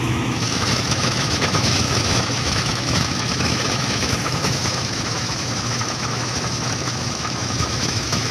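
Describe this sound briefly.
Crown MCH PJ-2000 Star combine harvester running steadily while harvesting corn.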